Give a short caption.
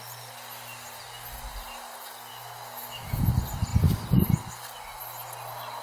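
Wind rumbling on the microphone in three gusts, over faint insect and bird chirps.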